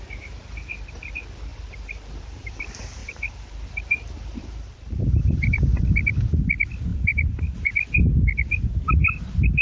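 Caged female quail calling: a run of short high chirps, often in quick twos and threes. From about halfway in, a loud low rumble on the microphone sits under the calls.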